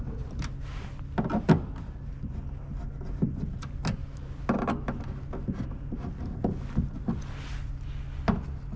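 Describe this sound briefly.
Hand screwdriver backing out the screws of a car door speaker, with scattered clicks, light knocks and short scrapes of plastic and metal as the speaker is handled and pulled from its mount, over a steady low hum.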